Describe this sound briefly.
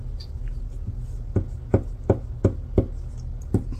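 Paper and fabric scraps being handled and pressed down by hand: soft rustling.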